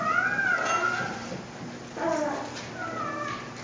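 A young child's voice in the congregation: three short, high-pitched whining or babbling calls, the first one longest, with pauses between them.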